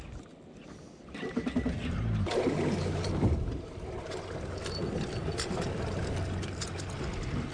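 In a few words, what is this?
boat engine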